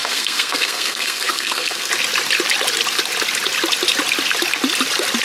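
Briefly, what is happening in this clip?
Muffled water sound heard underwater, strongest in a low band.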